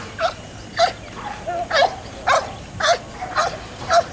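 Leashed police dog barking repeatedly at a decoy in a bite suit, about two sharp barks a second.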